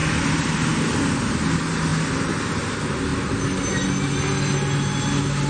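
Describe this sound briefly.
Loaded mineral hopper wagons rolling slowly past on the rails.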